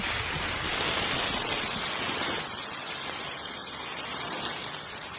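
Steady rushing hiss of noise, a little softer from about two and a half seconds in.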